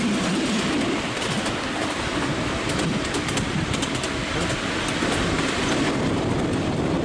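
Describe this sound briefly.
Ride-on miniature railway train, hauled by a miniature Class 43 HST locomotive, heard from on board: a steady rumble and clatter of the wheels running on the track.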